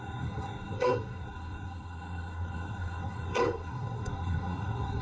Sound effects > Vehicles
Jeep Wrangler Key Fob Door Lock Horn
The automatic lock horn sound when a key fob is pressed, for a Jeep Wrangler Sahara.